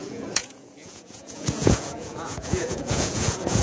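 Handling noise on the camera's own microphone: irregular bumps and rubbing as the camera is moved and lowered, starting about two seconds in, over background voices.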